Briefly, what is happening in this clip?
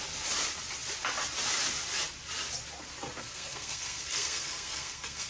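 Thin plastic wrapping crinkling and rustling as it is pulled off a new upright vacuum cleaner, with scattered sharp crackles.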